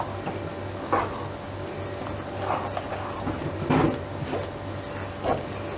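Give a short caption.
Wooden spoon stirring a thick salt-cod and egg mixture in a frying pan, scraping and knocking against the pan now and then.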